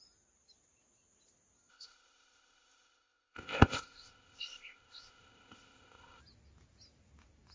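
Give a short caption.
Short high chirps of red-whiskered bulbuls at a nest with nestlings.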